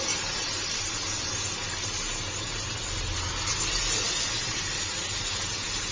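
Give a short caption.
Batter-coated potato slices deep-frying in hot refined oil, sizzling steadily.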